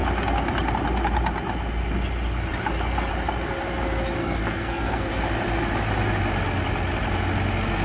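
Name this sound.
diesel engine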